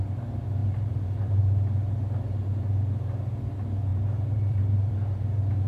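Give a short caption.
Brastemp Luxo Linea Venezia 4 kg top-loading washing machine (BLK24Z16) running through its wash cycle with a steady, continuous low hum.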